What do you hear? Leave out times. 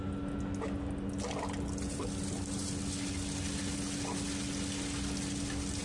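Coolant water gushing and splashing out of a trepanning tool, pushing the stuck titanium core out of the cutter, over a steady machine hum.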